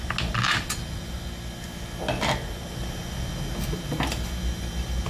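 A few light clicks and knocks of small parts and tools being handled on a workbench while screws are set into the saw's housing. The loudest knock comes just under half a second in, with softer ones about two and three and a half seconds in.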